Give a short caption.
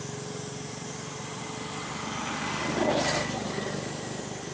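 A motor vehicle passing at a distance.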